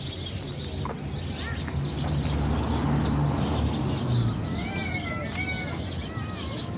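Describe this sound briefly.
Many small birds chirping continuously in the trees, over the murmur of people's voices.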